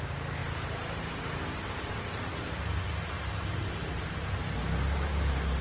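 Steady hissing rush of a portable gas stove's burner under a wok of water heating for noodles, with a low rumble that swells about four and a half seconds in.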